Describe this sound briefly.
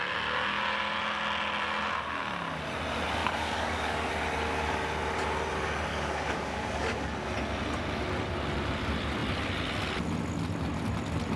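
Gas-engined Chevrolet 4x4 pulling truck's engine running loud and hard at high revs under the load of a weight-transfer sled.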